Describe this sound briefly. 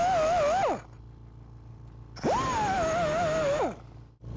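Air-powered die grinder with a rotary file cutting inside a steel ring: a high whine that wavers as the file bites.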